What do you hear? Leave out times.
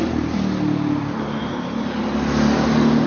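Road traffic: a motor vehicle driving past close by.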